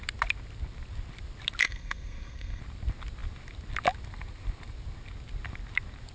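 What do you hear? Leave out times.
A retriever swimming with a camera strapped to its vest: a steady, muffled low rumble of water against the body-mounted camera.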